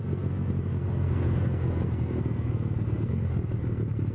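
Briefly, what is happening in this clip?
Honda CBR125R motorcycle engine running at steady revs.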